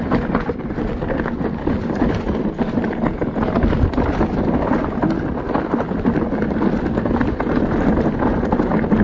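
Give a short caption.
Mountain bike rolling fast down a rocky singletrack: tyres crunching over stones and gravel while the bike rattles and knocks over the bumps.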